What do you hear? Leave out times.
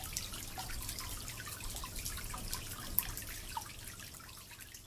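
Shallow water trickling and dripping over rocks, a busy patter of small drips and splashes.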